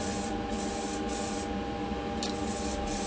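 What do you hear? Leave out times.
Motip grey primer aerosol can spraying in quick, repeated short bursts, a hiss that keeps stopping and starting. A steady low hum runs underneath.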